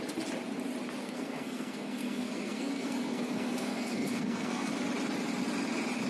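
SOR NB 12 city bus's diesel engine running close by, a steady hum with a low tone that grows slightly louder over the last few seconds.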